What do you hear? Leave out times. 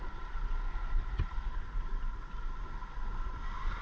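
Steady low wind rumble on an action-camera mic over open water, with a few sharp clicks from handling a spinning rod and reel.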